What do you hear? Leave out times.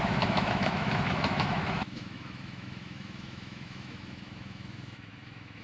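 A small engine running steadily with a fast, even beat and slowly fading.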